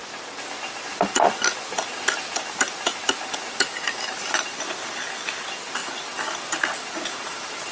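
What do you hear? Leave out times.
A metal teaspoon clinking and tapping against a cut-glass bowl and a glass jar as ground spice is spooned out. There are a few sharp, ringing clinks.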